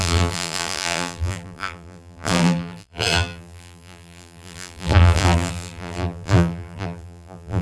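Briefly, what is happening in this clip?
Handling sounds of kitchen work: a string of knocks and clicks.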